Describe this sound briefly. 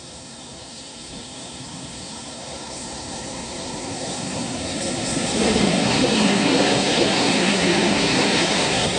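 Freight train headed by two EF64 electric locomotives approaching and growing steadily louder.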